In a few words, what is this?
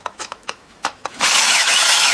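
cordless drill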